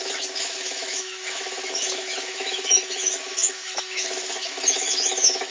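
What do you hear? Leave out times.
Steel sword blade being hand-sanded with abrasive paper: quick back-and-forth rubbing strokes of the paper along the metal.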